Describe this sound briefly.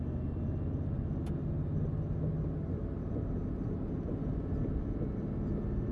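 Pickup truck driving on a wet road, heard from inside the cab: a steady low drone of engine and road noise.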